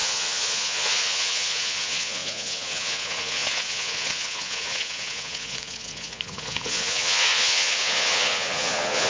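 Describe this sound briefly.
Wood campfire crackling and popping, with birdsong in the background.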